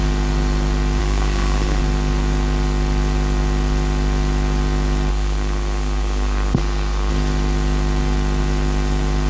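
Steady electrical mains hum with a light hiss from the sound system, with one short knock about six and a half seconds in.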